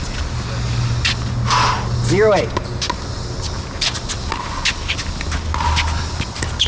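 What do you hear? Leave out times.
Pickleball rally: a long series of sharp pops from paddles striking the hard plastic ball and the ball bouncing on the court, coming at uneven intervals.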